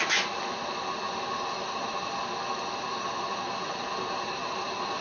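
Steady hissing whir of shop equipment, with one short clatter about a third of a second in, while molten metal is poured from a ladle into a clamped aluminium flywheel mold; the pour itself makes no distinct sound.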